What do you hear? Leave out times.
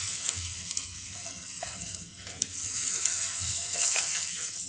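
Masala-coated eggplant slices sizzling in oil in a frying pan: a steady hiss that swells louder and eases off, with light clicks and scrapes of a spatula turning the slices.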